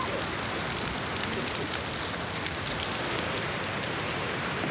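Bonfire of dry branches crackling, with sharp pops scattered over a steady rushing noise.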